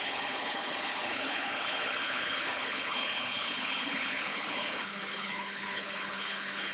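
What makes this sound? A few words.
motor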